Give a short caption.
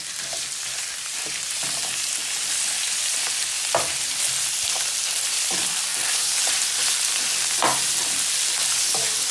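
Ground beef and chopped onions sizzling in hot oil in a frying pan, the sizzle growing louder as the meat starts to fry. A wooden spatula breaks up and stirs the meat, knocking against the pan a few times.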